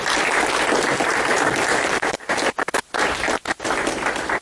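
Audience applauding, the clapping dense at first and thinning out about halfway through.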